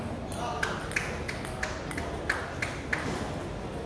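Table tennis rally: the ball clicks sharply off the bats and the table about three times a second, some eight strikes in all, starting about a second in and stopping a little after three seconds when the point ends.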